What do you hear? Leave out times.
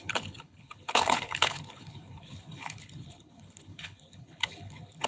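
Thin plastic water bottle crackling and clicking as it is handled: a string of short, sharp crackles.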